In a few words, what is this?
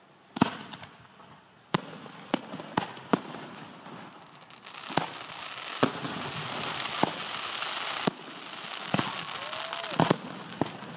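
fireworks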